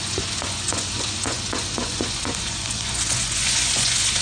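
Chopped garlic sizzling in hot cooking oil in a non-stick wok, stirred with a plastic slotted spatula that clicks against the pan about a dozen times in the first two and a half seconds. The sizzle grows louder about three seconds in.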